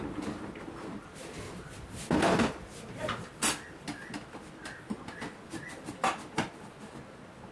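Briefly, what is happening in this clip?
Handling noises at a stopped table saw.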